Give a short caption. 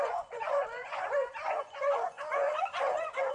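A pack of beagles baying without a break, many voices overlapping, as they run a rabbit on a hot track.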